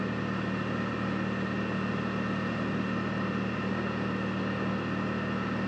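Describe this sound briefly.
Side-by-side UTV's engine running at a steady pace on the trail, an even drone that holds constant throughout.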